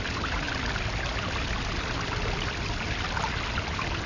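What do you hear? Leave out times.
Steady rush of running water, an even splashing hiss with no breaks, over a low wavering hum.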